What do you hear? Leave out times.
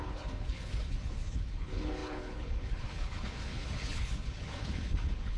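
CSX freight train passing close by.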